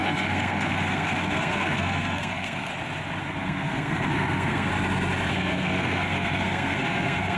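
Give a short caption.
Kubota DC-70 Plus rice combine harvester running steadily while it cuts rice: its diesel engine and threshing machinery keep up a continuous hum.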